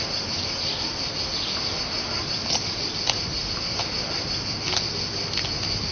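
A steady, high-pitched chorus of insects, with a few soft clicks from broadleaf plantain leaves being torn by hand over a bowl.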